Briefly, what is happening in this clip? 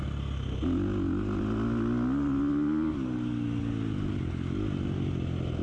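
Dirt bike engine revving hard as it is ridden over an enduro test course, its pitch climbing and falling over and over as the throttle opens and closes and the rider shifts gears.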